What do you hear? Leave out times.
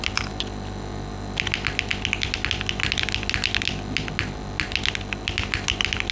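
Typing on a Dots87 mechanical keyboard with Y1 switches, GMK Oblivion keycaps and a polycarbonate plate: a fast, steady stream of keystrokes.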